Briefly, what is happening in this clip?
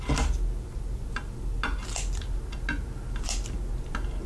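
Kitchen scissors snipping and cracking through a cooked lobster's shell.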